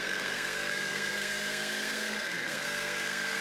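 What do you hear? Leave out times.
Kawasaki Z800's inline-four engine running at highway cruising speed, heard from a camera mounted on the bike. Its pitch holds fairly steady.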